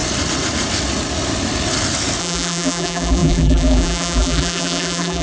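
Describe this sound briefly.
Garden-hose water spraying hard against a boar's skull bone, a hissing spray that swells and drops several times as the bone is turned in and out of the stream to flush debris out of its holes and teeth. A few short low thumps come through.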